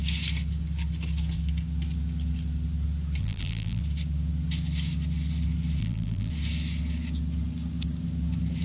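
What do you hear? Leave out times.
Plastic building-brick pieces and a minifigure being handled, scraped and set down on a plastic plate, giving irregular short scratching and rustling sounds and a few small clicks. A steady low hum runs underneath.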